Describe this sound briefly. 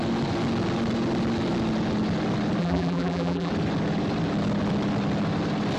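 Gyrocopter's engine and propeller running under a loud rush of wind on the microphone.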